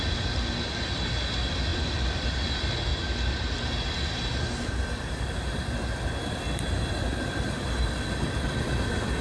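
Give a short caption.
Empty coal hopper cars rolling past on the rails.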